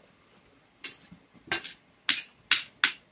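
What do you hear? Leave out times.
A metal spoon and fork clicking against a dinner plate as rice is scooped: about nine short, sharp clinks.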